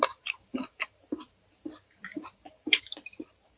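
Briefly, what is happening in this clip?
A person chewing roasted vegetables close to the microphone.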